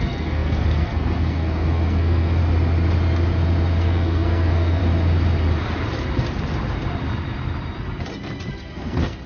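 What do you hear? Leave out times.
Car driving on a muddy dirt road, heard from inside the cabin: a steady engine and tyre drone.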